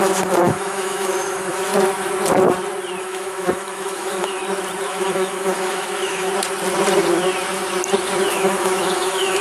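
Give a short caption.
Yellow jackets buzzing in flight around the entrance of their ground nest.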